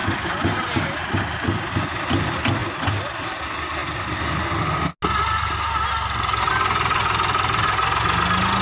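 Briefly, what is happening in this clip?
Massey Ferguson 375 diesel tractor engines working under load.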